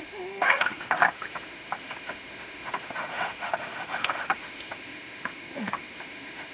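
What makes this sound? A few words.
dishes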